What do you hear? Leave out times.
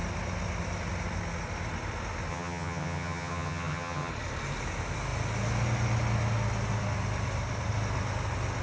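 Heavy diesel engines of earthmoving machinery, a bulldozer and dump truck, running steadily.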